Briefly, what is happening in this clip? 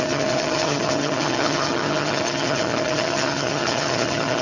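A few scraping and tapping strokes of a small hand tool marking a steel bar.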